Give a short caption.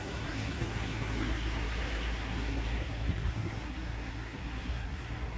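Steady street traffic noise.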